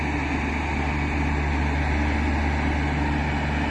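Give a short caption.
Heavy engine of a rail-mounted utility track vehicle running steadily while its crane handles rails.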